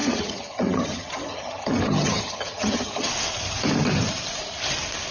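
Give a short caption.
Raw chicken wings sizzling in hot oil with onion and garlic in a stainless steel pot, stirred with a wooden spoon that knocks and scrapes against the pot a few times.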